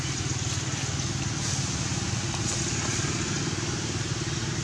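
An engine running steadily with a low, even rumble.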